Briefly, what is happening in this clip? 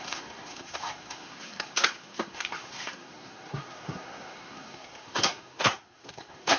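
Handling noise from a rack-mount power amplifier being lifted out of its foam packing and set into a flight-case rack.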